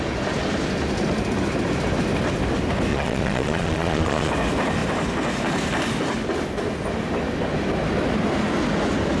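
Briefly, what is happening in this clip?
Freight train cars rolling past at close range: a steady noise of steel wheels running on the rails.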